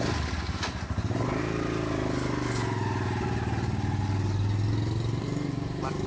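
An engine running close by at a steady pitch, which rises about a second in and then holds. There is a single click just under a second in.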